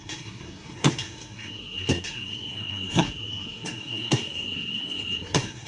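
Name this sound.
knocking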